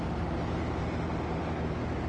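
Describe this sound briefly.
Diesel engine of a Hitachi excavator, a Zaxis 450, running steadily with a low drone.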